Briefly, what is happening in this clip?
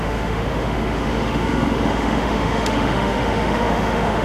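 Heavy-duty wrecker's diesel engine running as it pulls away towing a box truck, its pitch wavering as it moves off.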